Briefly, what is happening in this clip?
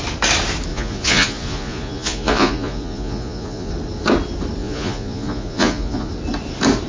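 Irregular light clicks and knocks of a screwdriver working screws out of a flat-screen TV's plastic back cover, with the plastic being handled.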